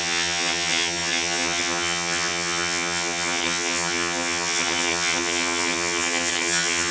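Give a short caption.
Kenwood Chef stand mixer running its mincer attachment with a steady motor whine while beef strips are pushed through the mincer and ground.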